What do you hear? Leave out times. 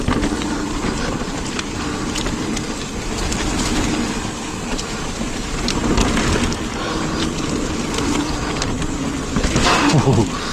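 Mountain bike riding a dirt singletrack: steady tyre rumble on the damp trail with the chain and bike rattling, and occasional sharper knocks over bumps.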